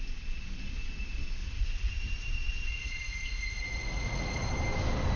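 Low, steady background rumble with faint, thin high-pitched whines running through it.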